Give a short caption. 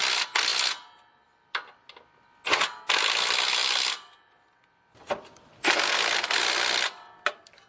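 Ratcheting tool running the engine's mounting bolts in from underneath the riding mower. It goes in repeated bursts.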